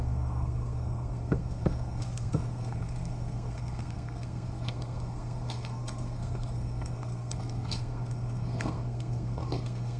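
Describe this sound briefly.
Kitten crunching dry cat food.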